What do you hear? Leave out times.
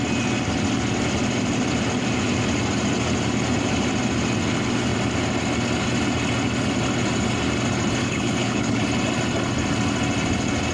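VT614 diesel multiple unit running along the line, a steady diesel engine drone mixed with running and wind noise, heard at an open window.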